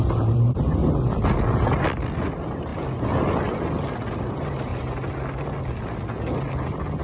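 Jet ski engine running at speed over water, with wind buffeting the microphone and spray rushing. The strong steady engine hum drops away about half a second in, leaving mostly wind and water noise, then comes back fainter for a few seconds.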